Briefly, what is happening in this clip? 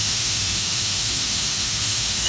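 Tomatoes, olives and garlic sizzling in hot oil in a frying pan, a steady hiss.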